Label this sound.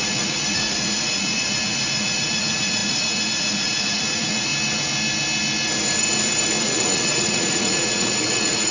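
lathe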